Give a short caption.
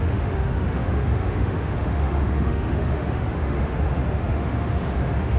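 Steady low rumble of a heavy tow truck's engine running while it works its boom, with no sharp knocks or changes.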